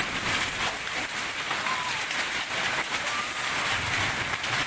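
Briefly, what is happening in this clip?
Hailstorm with heavy rain: hailstones and rain pelting a surface in a dense, steady patter of many small impacts.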